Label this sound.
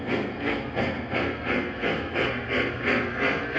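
model train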